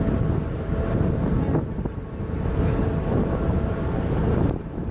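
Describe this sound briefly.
Wind buffeting the microphone over the low rumble of the cruise ship MS Artania's machinery and churning water at its bow.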